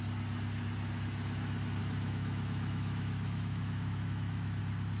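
Narrowboat engine idling steadily, an even low hum.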